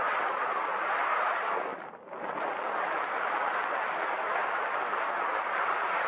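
Steady rush of wind over the microphone, briefly falling away about two seconds in.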